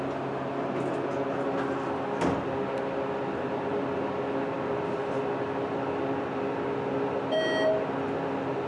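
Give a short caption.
ThyssenKrupp hydraulic elevator's pump motor humming steadily as the car travels up.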